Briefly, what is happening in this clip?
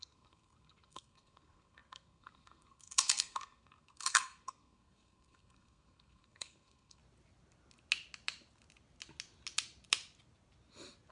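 Close-miked eating sounds: chewing with sharp cracks and snaps as snow crab leg shells are broken open.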